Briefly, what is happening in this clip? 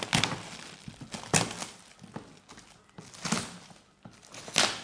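Packaging being crumpled and torn open by hand as a gift is unwrapped, in irregular rustling bursts with short pauses.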